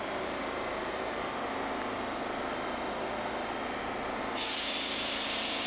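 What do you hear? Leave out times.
R62 subway train pulling out of an underground station.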